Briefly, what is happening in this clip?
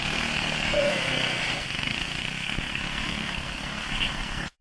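Quad (ATV) engines running as the quads ride through a muddy, puddled trail, a low engine hum over a steady hiss.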